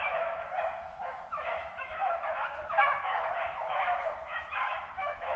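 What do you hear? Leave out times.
A pack of beagles baying as they run a rabbit, many short overlapping voices going on without a break.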